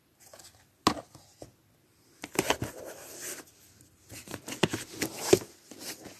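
Plastic DVD cases being handled and shuffled: a sharp clack a little over half a second in, then irregular scraping and clattering of cases against each other.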